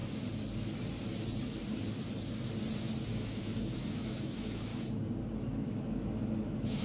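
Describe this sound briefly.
Hiss of a gravity-feed automotive spray gun over a steady low hum of spray-booth ventilation.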